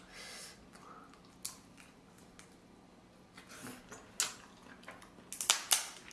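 Close-miked eating sounds of a seafood boil, with shellfish handled and chewed in sauce. Scattered sharp clicks and short crackles, the loudest cluster about five and a half seconds in.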